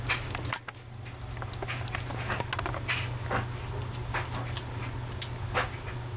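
Kitten sucking at a nursing bottle's teat: irregular soft smacking clicks, with one sharper click about half a second in.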